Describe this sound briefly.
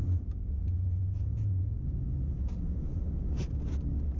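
Plow truck's engine running, a steady low rumble heard from inside the cab, with a few faint ticks.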